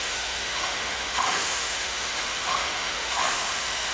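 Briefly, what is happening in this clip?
Baldwin 2-8-0 steam locomotive hissing steam as it moves slowly.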